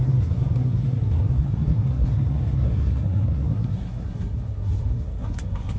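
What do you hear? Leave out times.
MAN lorry's diesel engine and road noise heard from inside the cab while driving, a steady low drone that steps up and down in pitch a few times. A few light clicks are scattered through it.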